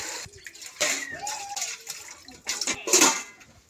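Water splashing and sloshing as hands scrub in a metal cooking pot full of water, with a louder splash or clatter about three seconds in.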